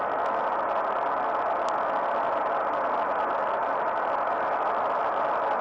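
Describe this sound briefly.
Steady, loud rushing roar of a running gas turbine, heard muffled as if through clothing.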